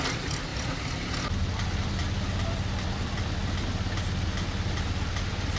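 Heavy diesel engine idling with a steady low hum that comes in strongly about a second in, over the rush of floodwater.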